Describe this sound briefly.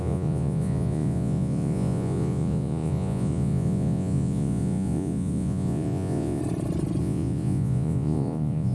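Motorcycle and car traffic crawling in a city jam: engines running at low revs make a steady low drone. Now and then an engine's pitch rises and falls as it pulls away.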